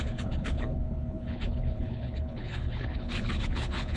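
A paper towel rubbing and scratching against a small metal carburetor part as it is wiped clean of gasket residue. The strokes are short: a few near the start, then a quicker cluster a little past three seconds.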